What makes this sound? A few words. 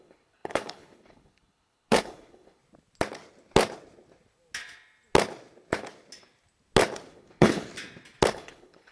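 pistol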